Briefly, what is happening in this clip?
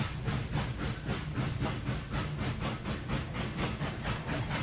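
Steam locomotive chuffing at a steady running pace, each even, rapid beat carrying a hiss of exhaust steam.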